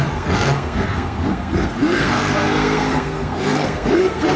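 Monster truck's supercharged V8 running hard and being revved in repeated rising bursts. Near the end come several quick, loud throttle blips as the truck goes over a jump.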